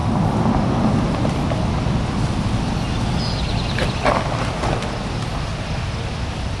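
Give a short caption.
Paper transfer sheet of a vinyl stripe decal crinkling and crackling as it is handled and peeled along the boat's hull, in a few short bursts.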